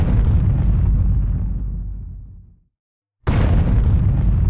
Sound effects > Natural elements and explosions
custom heavy explosive crunchy impact sound 10082025
custom_heavy_explosive_crunchy_impact_sound inspired by the fate stay night sound redesign videoes.
bang, destruction, explode, fate, noise, rock